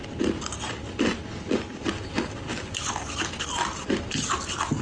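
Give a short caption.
Chunks of white freezer frost being bitten and chewed, a close run of crisp crunches and crackles that comes in clusters.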